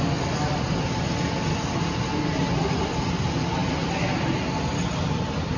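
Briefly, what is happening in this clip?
Steady room noise of a large indoor hall: a constant low rumble and hiss with a faint steady tone, no distinct events.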